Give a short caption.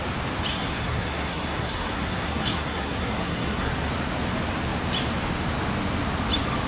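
Steady rush of river water.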